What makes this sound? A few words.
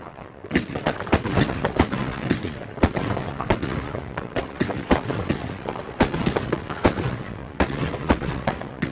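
fireworks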